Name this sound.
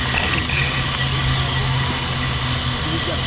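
drone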